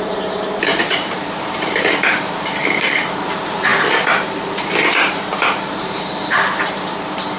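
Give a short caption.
Nessmuk knife blade cutting into a willow spoon blank.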